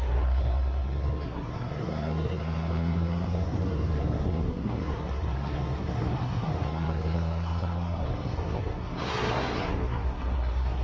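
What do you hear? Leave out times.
Heavy truck driving through city streets: a steady low diesel engine drone with road and wind noise.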